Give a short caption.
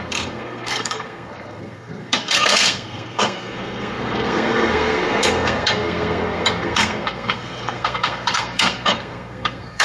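Hand tools clinking and knocking against the steel mounting plate and shaft assembly of a washing machine while the assembly is unbolted with a ratchet wrench and worked loose.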